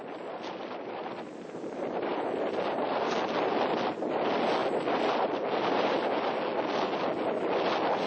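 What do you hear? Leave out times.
Wind buffeting the camera microphone.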